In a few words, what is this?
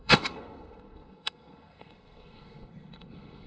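kayak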